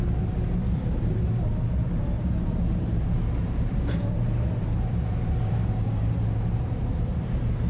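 Steady low engine rumble of a ship at sea, holding an even hum throughout, with one brief high chirp about three and a half seconds in.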